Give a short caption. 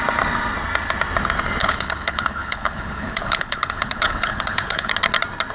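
Suzuki V-Strom 1050XT's 1037 cc V-twin engine running as the bike rides along a rough dirt track, with frequent sharp clicks and rattles from the ride over the uneven surface.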